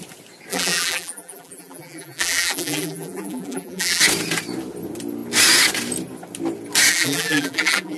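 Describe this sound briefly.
Cordless drill boring a row of holes through thin plywood.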